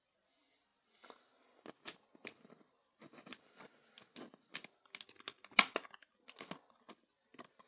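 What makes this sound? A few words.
plastic bag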